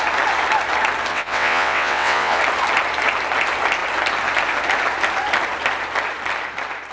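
Wedding guests applauding, a dense steady patter of many hands clapping that fades out near the end.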